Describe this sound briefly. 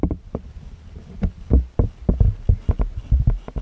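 Muffled, irregular knocks and thumps of a metal rod and hands working in a small water-filled acrylic tank, with water moving, as heard through a waterproof camera housing.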